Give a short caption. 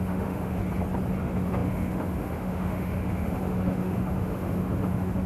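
Motorboat engine running steadily under way, a constant hum, with wind noise on the microphone.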